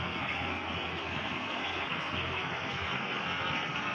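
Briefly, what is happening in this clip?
A large flock of 12-day-old broiler chicks peeping all together in a dense, unbroken chatter, over a steady low hum.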